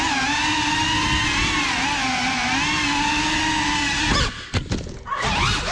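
GEPRC CineLog35 cinewhoop drone's motors and ducted propellers whining, the pitch wavering as the throttle moves. About four seconds in there are a couple of knocks and the motor sound drops away for about a second, then it picks up again.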